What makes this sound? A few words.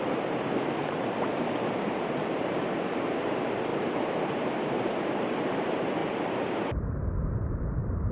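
river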